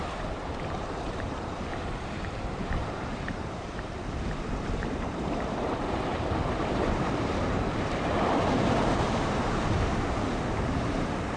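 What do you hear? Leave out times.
Sea washing against shoreline rocks, with wind buffeting the microphone.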